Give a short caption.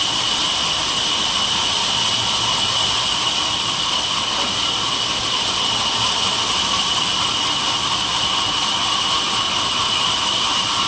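Sawmill bandsaw machine running with a steady high-pitched whine.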